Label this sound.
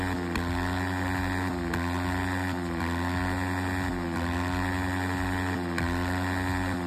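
scooter engine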